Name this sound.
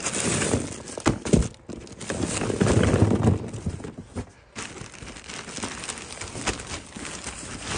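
plastic bag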